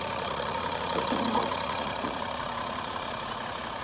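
BMW M57N2 3.0-litre straight-six turbodiesel idling steadily, heard with the bonnet open.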